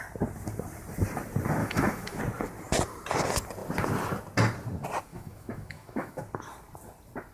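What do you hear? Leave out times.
A small child's soft breathing and snuffles, mixed with rustling of bedding and a hand moving over the child, in short irregular bursts.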